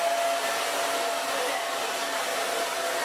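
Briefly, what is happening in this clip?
Handheld hair dryer blowing steadily while drying hair.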